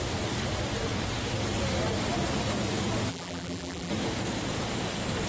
Soundscapes > Nature
wind in a sophora japonica, sounds of countryside
Un peu de vent enregistré à l 'ombre d'un sophora japonica. On entend quelques oiseaux, des chiens, le train qui passe, un peu d'activité humaine, des voitures. Bref, la campagne quoi ! ---------------------------------- A bit of wind recorded in the shade of a Sophora japonica. You can hear some birds, dogs, the passing train, a bit of human activity, cars. In short, the countryside!
bids, campagne, ete, nature, oiseaux, summer, vent, wind